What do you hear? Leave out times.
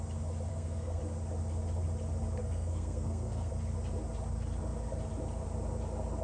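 A steady low mechanical hum.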